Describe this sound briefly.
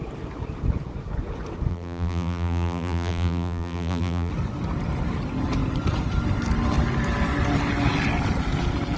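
Wind blowing across the microphone, with the lapping of small waves on choppy water.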